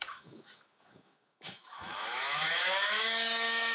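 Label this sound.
power tool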